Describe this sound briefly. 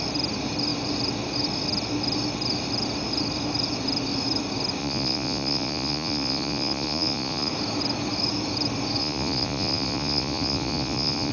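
Night insects chorusing: a steady, fast-pulsing high trill with a low steady hum beneath.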